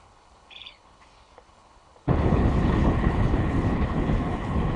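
A few faint bird chirps over quiet; about one and a half seconds in, a cut to loud, steady wind rush on the microphone while cycling along a road.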